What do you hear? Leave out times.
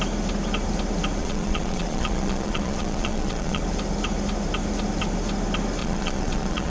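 A vehicle's turn-signal flasher clicking evenly, over a steady low engine hum.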